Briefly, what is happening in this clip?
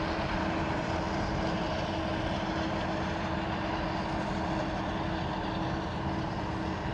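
Claas self-propelled forage harvester chopping maize, its engine and cutterhead running at a steady working hum, with the tractor hauling the silage trailer alongside.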